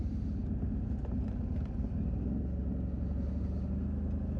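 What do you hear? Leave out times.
Can-Am Outlander XMR 1000's V-twin engine running steadily while the ATV is ridden, its note rising and falling a little with the throttle.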